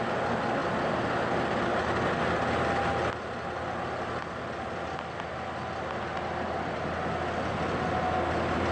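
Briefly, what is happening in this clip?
Ford F-750's diesel engine running with the PTO driving the hydraulics of the Lift-All aerial boom while the boom is moved.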